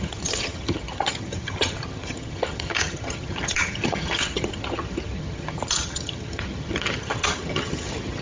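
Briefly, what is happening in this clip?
A person chewing a bite of cheese-burst pizza dipped in paneer makhani gravy, close to the microphone: a steady scatter of short, irregular clicks of the mouth and teeth.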